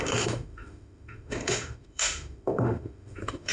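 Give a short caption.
Plastic-covered magnetic toy sticks and balls clattering and clicking as they are handled on a table and snapped together.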